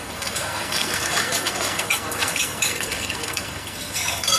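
Ice cubes and a metal scoop clinking against a glass mug as a drink is made: a run of sharp, irregular clinks, some ringing briefly, over a steady low hum.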